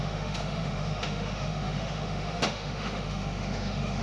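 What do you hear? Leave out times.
XCMG XE55DA mini excavator's diesel engine running steadily under load, with scattered sharp cracks and knocks as the bucket tears out roots and brush.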